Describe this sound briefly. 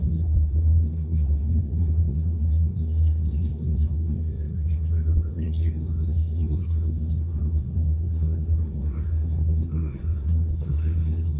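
Outdoor ambience: a steady low rumble, with scattered short bird chirps and a steady high-pitched whine.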